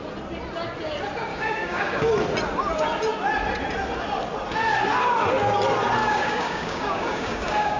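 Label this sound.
crowd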